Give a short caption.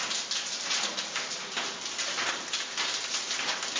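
Heavy thunderstorm rain pouring down, a steady hiss with a dense patter of drops striking close by.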